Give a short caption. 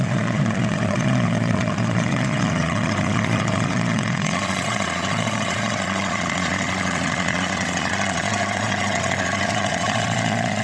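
Allis-Chalmers farm tractor engine working under load as it pulls a transfer sled.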